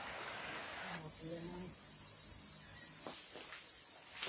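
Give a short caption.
Insects singing in one steady, high-pitched drone.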